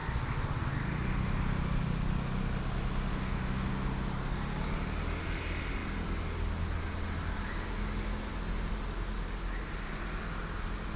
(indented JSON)
{
  "title": "百吉國小, 桃園市大溪區 - Bird and stream",
  "date": "2017-08-09 17:21:00",
  "description": "the stream, Bird call, Traffic sound",
  "latitude": "24.82",
  "longitude": "121.31",
  "altitude": "276",
  "timezone": "Asia/Taipei"
}